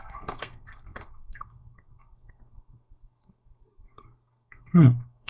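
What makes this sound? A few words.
chewing candy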